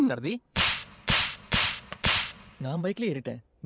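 Four sharp cracks with short hissing tails, about half a second apart, like whip cracks, between snatches of men's speech.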